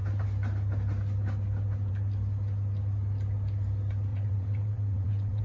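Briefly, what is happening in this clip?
A cat eating wet food from a bowl.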